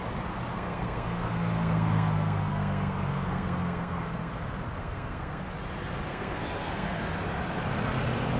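Road traffic: cars passing close by, a steady wash of tyre and engine noise, with an engine hum swelling about two seconds in and fading a few seconds later.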